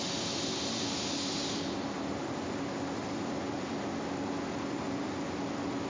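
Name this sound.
spray booth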